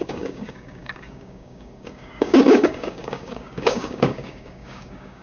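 Cardboard tripod box being handled and turned over in the hands: a loud rubbing scrape about two and a half seconds in, then two sharp knocks around four seconds.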